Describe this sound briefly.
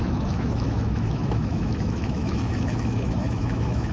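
Handheld sparklers fizzing with a steady hiss, broken by a few low knocks.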